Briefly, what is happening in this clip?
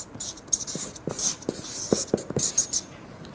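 Markers scratching on paper as two people write, in many short quick strokes.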